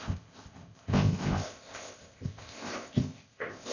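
Cardboard box and its packing being handled and moved on a counter: rustling and scraping with irregular knocks, the loudest about a second in.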